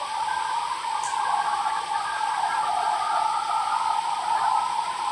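Steady rushing hiss from a phone's overnight outdoor EVP recording being played back. It cuts in suddenly and holds at an even level, strongest in the middle range.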